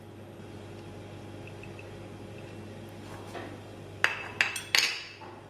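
Sauces poured from a ceramic condiment dish onto chicken strips, then a few sharp clinks of the ceramic dish against the plate about four seconds in, the third one loudest with a brief ring.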